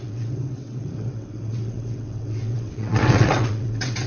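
Kitchen handling noise over a steady low hum: a short scraping rustle about three seconds in, then a sharper, louder clatter near the end as kitchen items are moved on the counter.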